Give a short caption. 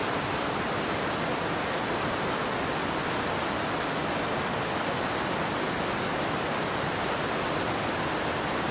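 Waterfall: an unbroken, even rush of water cascading down rock into a pool.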